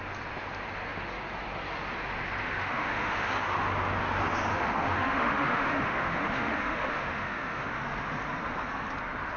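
A car driving past on the street, its noise growing louder to a peak about four and a half seconds in and then fading away.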